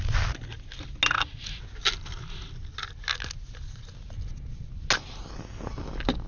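Sharp metallic clicks and clinks, a few seconds apart, as a red Lucky hurricane lantern's wire frame and glass globe are handled for lighting; one clink near the start rings briefly. A short rush of noise comes just before them at the very start.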